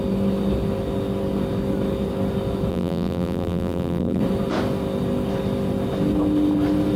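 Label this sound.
hum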